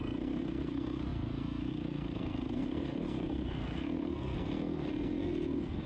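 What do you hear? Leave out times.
Single-cylinder four-stroke engine of a 2013 KTM 250 XC-F dirt bike, ridden hard off-road, its revs rising and falling continuously with throttle and gear changes.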